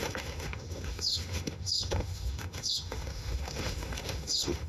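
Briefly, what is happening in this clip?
Hands squeezing and crumbling blocks of gym chalk in loose chalk powder: soft crunching and pattering of powder with small crackles.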